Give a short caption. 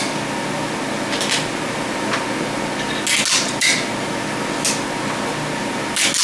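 Clear adhesive tape being pulled from a roll and torn off in short pieces.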